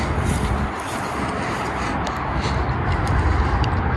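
Steady outdoor background noise with a low rumble and a few faint ticks.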